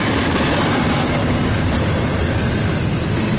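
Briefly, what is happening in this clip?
Norfolk Southern eastbound intermodal freight train rolling past at close range: a steady, loud noise of steel wheels on the rails.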